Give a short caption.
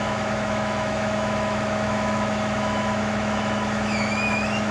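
Nagano Kogyo NUZ090D articulating boom lift running steadily while its boom folds down, with a continuous machine hum and an evenly repeating warning beep.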